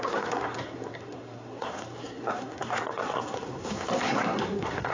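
Plastic faux-wood blind slats clicking and tapping against one another as they are handled and their strings are worked. The clicks are light and irregular, sparser in the first couple of seconds and sharper and more frequent in the second half.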